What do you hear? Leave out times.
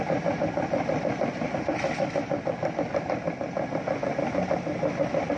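Sumitomo hydraulic crawler excavator travelling on its steel tracks: the diesel engine runs steadily under a continuous rhythmic clanking of the track links.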